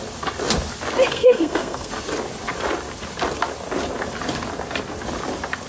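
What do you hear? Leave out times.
Cashew nuts roasting in their shells in a pan over an open wood fire, the burning shells crackling and popping irregularly.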